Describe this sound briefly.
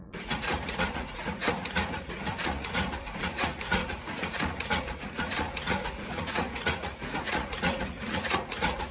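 Screw-shell forming press running, with a fast, steady metallic clatter of rapid clicks over a low rumble while screw shells for LED bulb holders are formed.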